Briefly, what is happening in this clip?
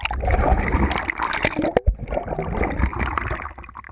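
Scuba regulator breathing heard underwater.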